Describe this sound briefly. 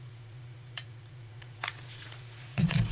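A steady low hum with a couple of faint clicks.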